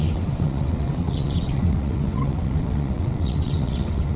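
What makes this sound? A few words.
animal call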